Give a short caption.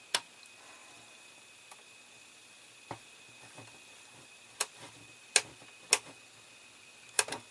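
Small screwdriver driving tiny screws into a model car's floor panel: irregular sharp clicks of the tip and screws, about seven.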